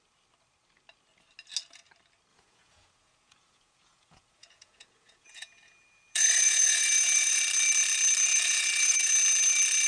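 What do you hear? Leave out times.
Twin-bell alarm of a 1960s Creative Playthings see-through wind-up alarm clock going off: the hammer rattles rapidly between the bells in a loud continuous ring after a few soft clicks.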